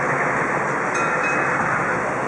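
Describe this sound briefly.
Steady rushing noise, partly wind on the microphone, as a DR class 52.8 steam locomotive runs away along curved yard track.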